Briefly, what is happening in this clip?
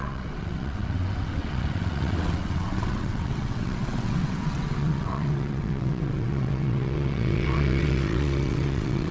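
Roadside traffic.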